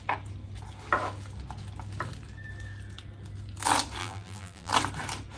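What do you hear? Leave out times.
Kitchen knife chopping fresh green herbs on a wooden cutting board.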